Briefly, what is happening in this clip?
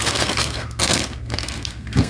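Plastic packaging being handled inside a cardboard box: a clear plastic bag and foam wrap crinkling and rustling in irregular bursts, with a few sharp clicks.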